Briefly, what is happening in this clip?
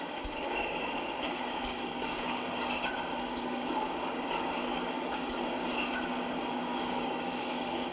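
Brick factory machinery running: steady mechanical noise with a low hum held throughout and scattered clicks and knocks, heard from a film soundtrack played back in a room.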